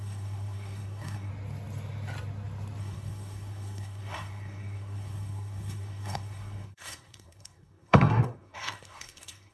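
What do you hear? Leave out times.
Gloved hands kneading a sticky minced-pork mixture in a pot.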